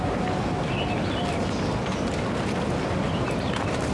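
Steady rural outdoor background noise with scattered faint clicks and a few short, high chirps.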